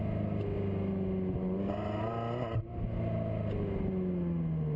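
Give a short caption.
Ferrari 360 Modena's V8 exhaust, heard right at the tailpipes while driving.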